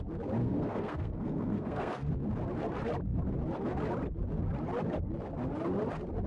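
Loud, heavily distorted, effect-processed audio: a dense, smeared noise with repeated sliding sweeps, broken by brief dips about once a second.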